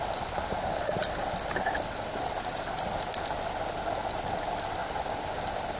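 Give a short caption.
Underwater ambience heard through a camera housing: a steady low hiss with scattered faint clicks and crackles, and a few sharper ticks.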